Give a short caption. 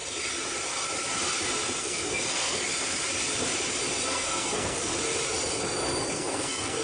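Loaded coal wagons of a long Babaranjang coal train rolling steadily past on a curve: a continuous rumble and clatter of wheels on rail, with thin high wheel squeals coming and going as the wheels grind through the curve.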